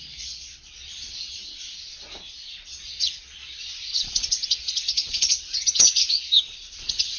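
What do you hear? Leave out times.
A crowded cage of lovebirds chattering and screeching in a continuous shrill din. A few sharp knocks break through it.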